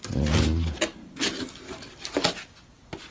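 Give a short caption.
A cardboard shipping box being handled and its flaps opened: scattered rustling, scraping and knocking of cardboard.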